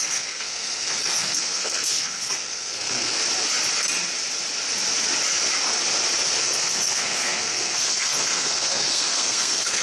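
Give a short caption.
Automatic carton case-packing machine running.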